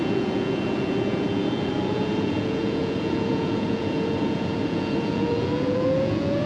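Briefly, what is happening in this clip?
Cabin noise of a Boeing 777-300ER on its takeoff roll: the GE90 jet engines at takeoff thrust under a steady, loud roar.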